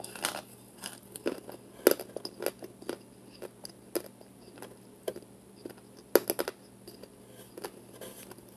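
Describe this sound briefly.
Close-up biting and chewing of hard, chalky chunks of an arrowroot starch mixture, with irregular crisp crunches.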